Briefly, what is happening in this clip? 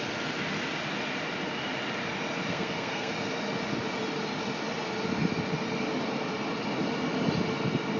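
Electric commuter train passing on elevated tracks.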